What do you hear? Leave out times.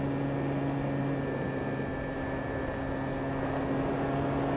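The electric motor and propeller of a HobbyKing Sky Eye model airplane running at steady cruise throttle, heard from the onboard camera as a loud, steady hum. Rushing air noise over the airframe sits under the hum.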